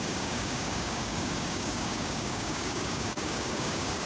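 Fast-flowing stream rushing over rocks and a small cascade in a stone channel: a steady, even rush of water, with one brief dip a little past three seconds in.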